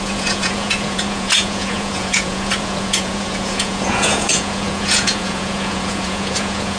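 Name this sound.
metal module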